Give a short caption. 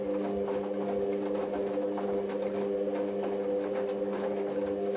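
Hoover Optima OPH714D washing machine's motor turning the drum during the load-sensing stage of a cotton prewash. It gives a steady hum with light clicks and taps from the tumbling load.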